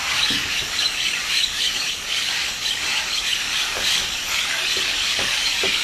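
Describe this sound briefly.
A large flock of blue-headed parrots calling together while feeding on a clay bank: a continuous din of many overlapping high-pitched squawks and squeals.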